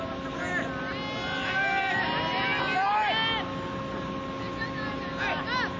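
Young baseball players shouting short, high-pitched calls and chatter from the field and bench, several calls a second or so apart, over a steady hum.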